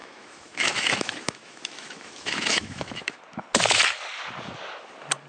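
A hunting rifle fires a single follow-up shot about four seconds in, the loudest sound here, with a short ringing decay after it. Two shorter bursts of noise come before it.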